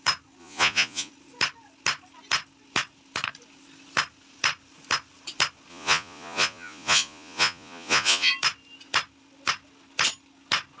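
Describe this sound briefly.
Hand hammer forging a red-hot flat steel bar on an anvil.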